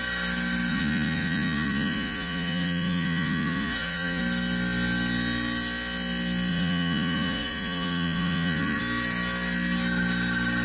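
Wet tile saw running, its blade spinning: a steady motor hum that wavers slightly about every two seconds, with a hiss over it.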